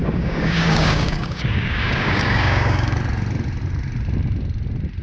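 Homemade snow vehicle's 20 hp engine with CVT running under power as the machine drives up close. A hiss of thrown snow swells over the engine sound a second or two in, then eases. Wind buffets the microphone.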